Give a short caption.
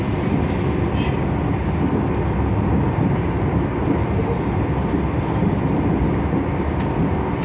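Passenger train running at speed, a steady rumble heard from inside the carriage.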